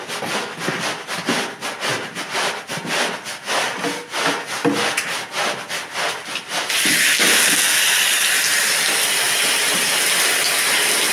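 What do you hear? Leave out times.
Stiff-bristled push broom scrubbing a soapy rug, with quick rhythmic strokes through wet foam.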